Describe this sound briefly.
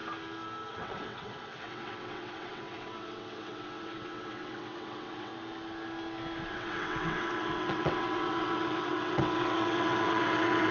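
Small DC electric bilge pump in a bucket, switched on and humming steadily as it pushes fresh water through the marine diesel's raw-water cooling circuit to flush out the descaler.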